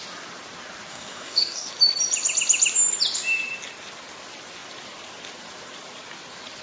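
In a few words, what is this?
bird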